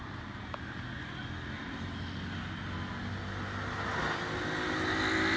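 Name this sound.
vehicle engine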